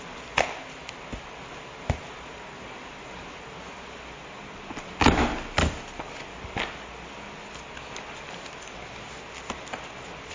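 Heavy-duty desktop hole punch pressed down through a thick stack of documents, giving a loud double clunk and crunch about five seconds in. Around it come a few sharp knocks and rustles from the paper stack being handled.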